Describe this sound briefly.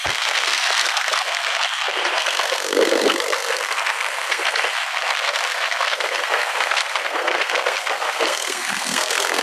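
Wind and road noise rushing past a camera mounted on a moving motorcycle: a steady hiss with no clear engine note.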